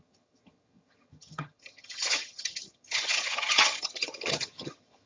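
Foil wrapper of an Upper Deck hockey card pack crinkling as it is handled and torn open. A few short crackles come about a second in, then two longer bouts of crinkling from about one and a half to four and a half seconds in.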